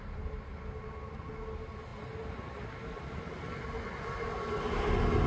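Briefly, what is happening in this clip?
EWS Class 66 diesel locomotive, with its EMD two-stroke V12 engine, hauling a container freight train past close by.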